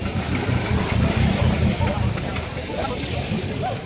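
A road vehicle's engine passing close by, its low rumble swelling about a second in and then easing off, with faint voices in the background.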